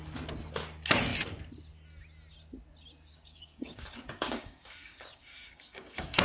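Cordless nail gun firing nails into roof timber: a few sharp shots, a couple of seconds apart.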